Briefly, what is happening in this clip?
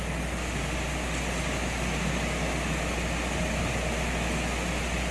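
Steady low hum with an even hiss, unchanging throughout, with no distinct sounds over it: the background noise of the broadcast's audio feed.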